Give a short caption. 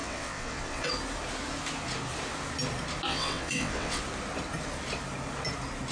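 A metal fork clinking and scraping on a ceramic plate while food is picked at: about eight short, scattered clinks over quiet room tone.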